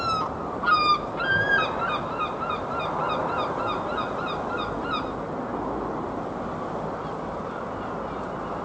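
A gull calling: two or three drawn-out, falling calls, then a rapid run of about a dozen short, repeated calls at about four a second that stops about four and a half seconds in. Fainter, higher calls come near the end, over a steady background hiss.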